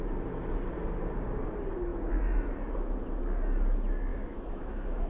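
Steady low rumble of background ambience, with a few short animal calls, possibly birds, about two seconds in and again a second and a half later.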